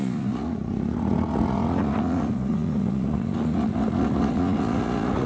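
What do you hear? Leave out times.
Bajaj Pulsar NS160's single-cylinder engine running as the bike is ridden.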